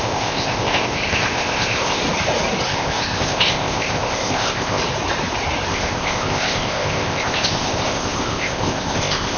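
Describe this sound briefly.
Steady rain falling on a garden, with scattered drops ticking through the hiss.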